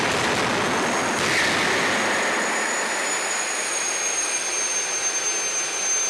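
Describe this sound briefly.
The homemade HX Monster jet engine running with its afterburner pipe: a steady high turbine whine over a rushing jet roar.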